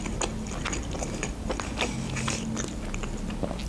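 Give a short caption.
Close-miked chewing of grilled shashlik meat.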